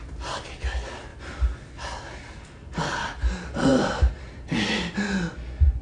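Breathy gasps and breaths from a person, then several short voiced sounds from about two and a half seconds in.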